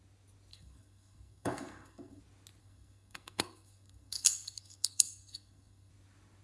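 Small objects being handled over a glass baking dish: one knock about one and a half seconds in, then a quick run of sharp clicks and clinks.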